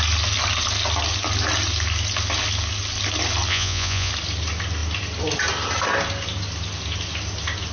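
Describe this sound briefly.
Oil sizzling in a frying pan while a steel spoon clicks and scrapes against it.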